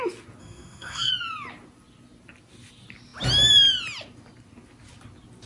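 A young kitten meowing loudly three times, each a high cry that rises and falls; the third, about three and a half seconds in, is the longest and loudest. These are cries for comfort rather than hunger, as the owner reads them.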